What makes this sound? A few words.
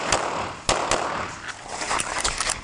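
gunshots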